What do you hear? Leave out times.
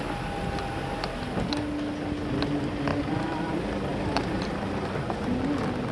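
Vehicle driving slowly over a rough dirt track: engine running with a humming note that comes and goes, tyres on dirt, and scattered knocks and rattles as the body jolts over the bumps.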